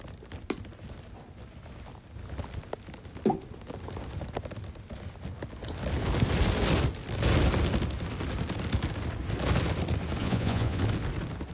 Sound effects > Human sounds and actions
711 N 125th Plaza
Sucking my bf’s best friend off when my bf left for work (huge 9 inch bbc)
Cheating, Oral, orgasm